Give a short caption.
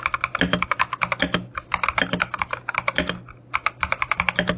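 Stock Keychron V1 mechanical keyboard with factory-lubed C3 Equalz Tangerine linear switches and XDA-profile keycaps being typed on steadily, a fast run of keystrokes with a few short pauses.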